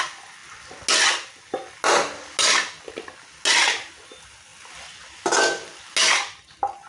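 A metal spatula scraping and clanking against a large metal wok as leafy greens are stir-fried, about seven strokes at irregular intervals of roughly a second.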